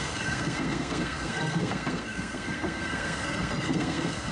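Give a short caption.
AMT Bombardier bilevel commuter coaches passing fast over a level crossing, wheels clattering on the rails.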